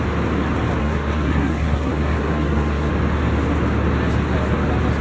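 Steady cabin noise inside an Airbus A320-200 in flight: an even, low rumble of the airflow and its IAE V2500 engines, unchanging throughout.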